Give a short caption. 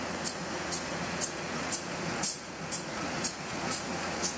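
KAI CC201 diesel-electric locomotive's engine running with a steady low hum as the locomotive moves slowly during shunting.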